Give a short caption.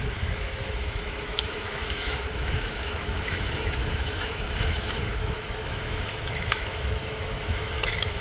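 Wind rumbling on the microphone of a bicycle rolling along a smooth paved trail, with a steady faint hum from the tires on the asphalt and an occasional light click.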